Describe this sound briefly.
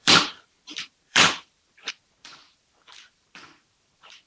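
Feet in shoes landing squat jumps on a hard wood-effect floor.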